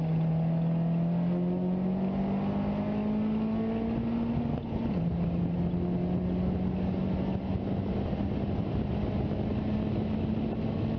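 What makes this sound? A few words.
race car engine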